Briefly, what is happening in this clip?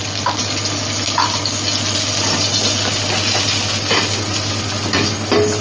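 Hot cooking oil sizzling in a frying pan over a gas burner.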